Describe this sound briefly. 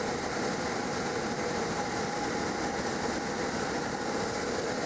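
Squirrel-cage blower fan from an old air handler, driven by a replacement 3/4 hp motor, running at full speed: a loud, even rush of air over a steady motor hum.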